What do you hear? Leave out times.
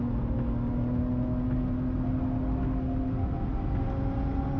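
Lotus Exige's supercharged 3.5-litre V6 heard from inside the cabin, driven hard on track.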